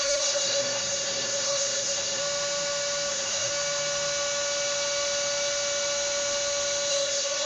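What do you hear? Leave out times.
Dremel rotary tool working as the spindle of a homemade CNC machine, running at a steady whine as its bit engraves lines into a clamped sheet.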